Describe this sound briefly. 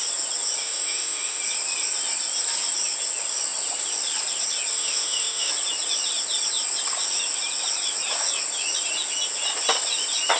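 Insects chirping steadily.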